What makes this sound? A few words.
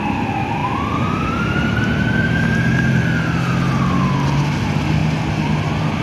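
ambulance siren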